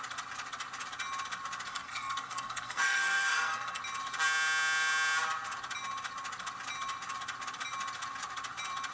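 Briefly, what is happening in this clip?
Miniature diesel switcher sound from a LokSound decoder played through a tiny speaker.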